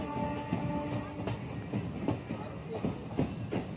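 Moving passenger train: the wheels clack and knock over rail joints over a steady running rumble, heard from an open coach door. A steady tone sounds over it and dies away about one and a half seconds in.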